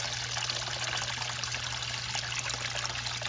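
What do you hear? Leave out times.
A stream of water pouring into a small garden fish pond, splashing steadily on the surface, with a steady low hum underneath.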